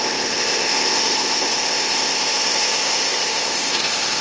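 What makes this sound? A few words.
cordless drill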